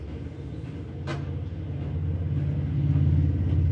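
Low rumble of a motor vehicle engine, growing louder over a few seconds, with a single sharp click about a second in.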